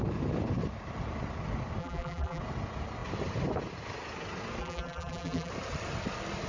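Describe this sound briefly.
Tractor engine running as its rear-mounted hydraulic tipping bucket is pushed into a pile of soil and gravel.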